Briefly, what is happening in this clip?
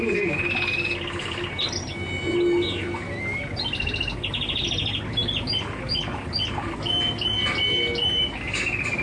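Songbirds singing: clear whistled notes and rapid trills.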